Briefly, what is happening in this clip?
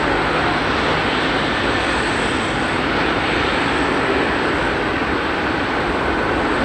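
Jet engines of a Hawaiian Airlines Airbus A330 as it lands and rolls out, heard from some distance as a steady rushing roar.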